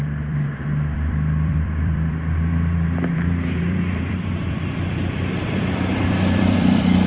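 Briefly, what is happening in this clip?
A passenger train running past along the platform close by.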